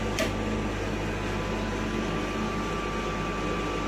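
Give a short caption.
Steady hum of a Cressington vacuum carbon-coating system running.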